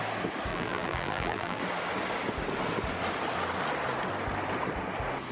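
Sea surf washing and foaming in the shallows, with wind rumbling on the microphone.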